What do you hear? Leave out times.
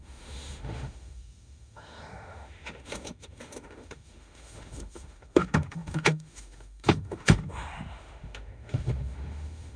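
Handling noises in a truck cab: a string of sharp clicks and knocks as a phone and a plastic gum jar are picked up and set down on the dashboard, over a low steady hum.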